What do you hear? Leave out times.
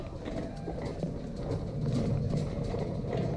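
Shopping cart rolling over a hard store floor: a continuous low rumble with many small clicks and rattles from its wheels and wire basket.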